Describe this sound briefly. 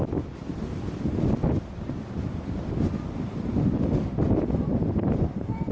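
Wind buffeting the camera's microphone, a heavy low rumble that swells and drops in uneven gusts.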